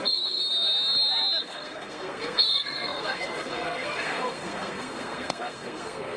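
Referee's whistle blown for the kickoff: one long steady blast of about a second and a half, then a short second blast about a second later, over spectators' chatter.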